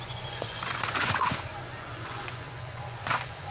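Insects buzzing in one steady high drone, with a short burst of louder noise about a second in and a weaker one about three seconds in.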